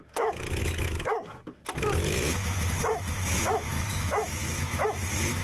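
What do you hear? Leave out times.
Polaris XLT 600 three-cylinder two-stroke snowmobile engine firing in a few short bursts on its first start.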